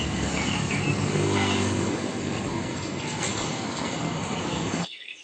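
Road traffic noise with a diesel truck engine running as a loaded car-carrier truck drives along the street, a few short bird chirps near the start. The sound cuts off suddenly about five seconds in.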